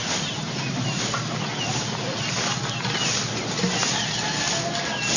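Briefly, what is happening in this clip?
Farmyard ambience: chickens clucking a few times.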